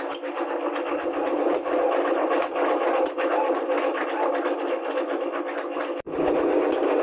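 Rapid, repeated hammer blows on a hot punch, driving a hole through red-hot steel rebar on an anvil: a fast, irregular metallic clatter. The sound drops out abruptly about six seconds in, then comes back louder.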